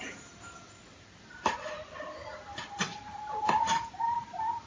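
Kitchen knife slicing boiled pig skin on a wooden chopping board: a few sharp, irregular knocks as the blade strikes the board.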